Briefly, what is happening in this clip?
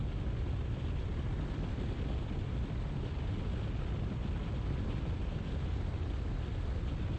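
Bass boat running fast across open water: a steady, loud rumble of the outboard motor mixed with the rush of wind on the microphone, unchanging throughout.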